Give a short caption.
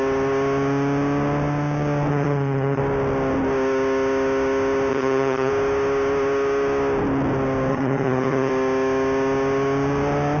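Ferrari F430 GT race car's V8 heard from inside the cockpit under hard throttle, its pitch holding or climbing slowly through long pulls.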